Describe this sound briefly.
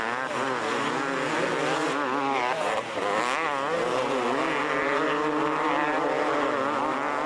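Two-stroke motocross bike engines revving hard, their pitch rising and falling over and over as several bikes race past on the dirt track.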